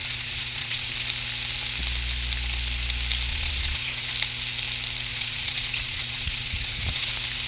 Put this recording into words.
If this doesn't make you hungry I don't know what will.